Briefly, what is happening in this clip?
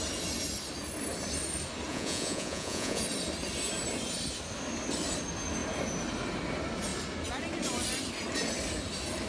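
A Norfolk Southern train's cars rolling steadily past at close range: a continuous heavy rumble with high-pitched squealing from the wheels and irregular clicks and clatter over the rail joints.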